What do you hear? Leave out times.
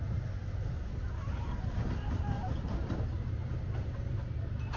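Outdoor amusement-park ambience.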